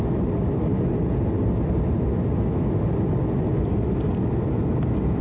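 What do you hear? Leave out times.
Steady cabin noise of an Airbus A220-300 in flight, heard from a window seat beside the engine. It is the low rumble of the Pratt & Whitney PW1500G geared turbofan and the rush of air, with a faint steady high whine over it.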